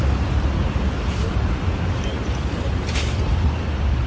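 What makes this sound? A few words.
boat engine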